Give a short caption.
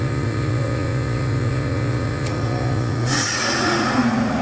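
American Standard packaged heat pump ending a defrost cycle. The compressor hums steadily.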